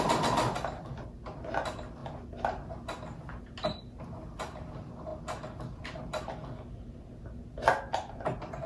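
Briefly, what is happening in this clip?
Brother electric sewing machine stitching a seam.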